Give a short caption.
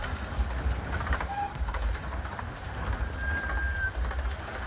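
A 15-inch gauge miniature railway carriage running along the track: a steady low rumble of wheels on rail with light clicks, and a few short whistle-like notes over it.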